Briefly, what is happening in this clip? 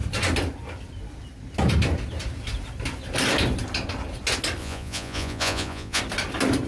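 Chickens clucking while they scratch and peck in dry, stony dirt, with a run of sharp scratching and knocking noises through the first two-thirds.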